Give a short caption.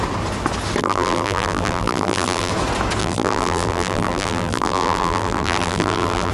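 Tennis ball struck back and forth on a clay court.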